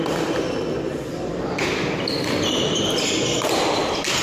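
Hard pelota ball struck by bare hands and smacking the frontón wall in a rally: sharp echoing cracks about two seconds in and twice close together near the end, over crowd chatter.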